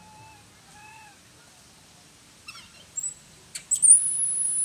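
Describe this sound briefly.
A baby macaque crying.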